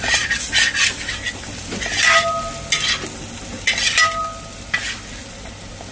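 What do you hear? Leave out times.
Spatula stirring and scraping beef fry with coconut pieces around a pan as it sizzles, the beef being roasted dry near its final stage. The strokes come irregularly, several with a short metallic ring.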